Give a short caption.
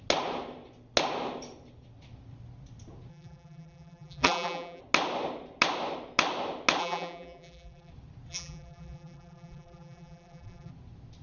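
.22 Walther GSP target pistol shots, heard from beside the target: two strings of five shots, each ringing out with a long echo. A steady low hum runs underneath.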